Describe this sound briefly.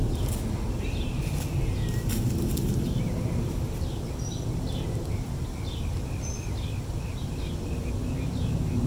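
Outdoor ambience with a small bird chirping in quick runs of short falling notes, over a low steady rumble.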